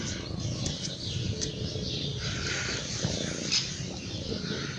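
A kitten purring steadily, with small birds chirping in the background.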